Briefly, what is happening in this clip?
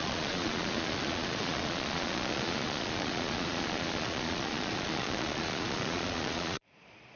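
Waterfall and white water rushing into a rocky plunge pool, a loud, steady rush of water.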